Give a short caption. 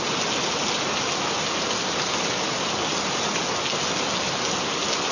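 Steady rain falling on forest leaves: an even hiss with faint ticks of single drops.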